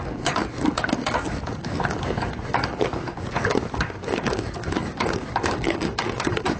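Light, irregular clicks and taps of a spark plug socket being turned by the fingers, spinning a loosened spark plug out of its threads.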